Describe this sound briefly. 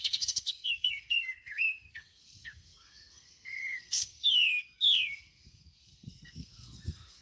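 Kapas tembak bulbul singing.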